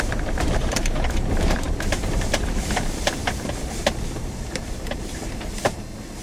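A truck driving slowly over a rough dirt track, heard from inside the cab: a low rumble of engine and tyres with frequent knocks and rattles from the bumps. It gets quieter about five and a half seconds in.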